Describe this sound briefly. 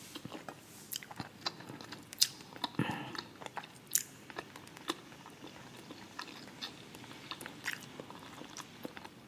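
Close-miked chewing and biting of a person eating fried fish, with irregular crunches and mouth clicks.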